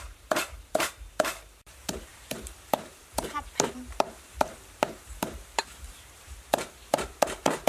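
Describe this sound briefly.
Cleaver chopping pork into mince on a thick round wooden chopping board.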